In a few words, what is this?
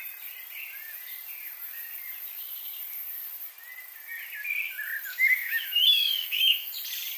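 bird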